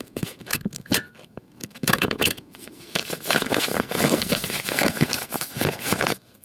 Office File Folder
akten, aktenordner, equipment, fax, file-folder, files, handling, home-office, office, ordner, paper, sort-by, staples, work